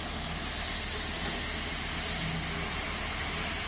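Tractor engine running steadily while driving a Jangeer mini combine thresher: a low, even engine hum under a dense, steady hiss from the running machinery.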